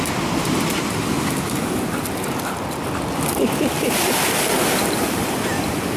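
Sea surf washing against the rocky shore, with wind rumbling on the microphone. About halfway through come a few short squeaky cries, followed by a brief rush of hiss.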